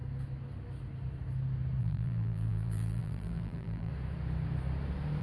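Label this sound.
engine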